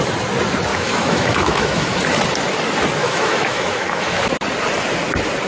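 Steady outdoor wash of wind and small waves on a cobble beach, with a few sharp clicks scattered through it and one louder click near the end.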